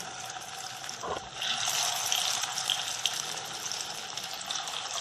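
Bread kabab patties sizzling in hot oil in a shallow pan. The sizzling grows louder about one and a half seconds in as a second patty goes into the oil, just after a light tap.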